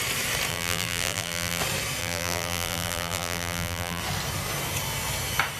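Electric hand mixer running steadily, its beaters whirring through brownie batter in a glass bowl, with one light knock near the end.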